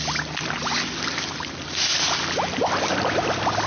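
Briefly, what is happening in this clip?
Bare feet and a knobby mountain-bike tyre squelching and splashing through shallow mud and puddle water.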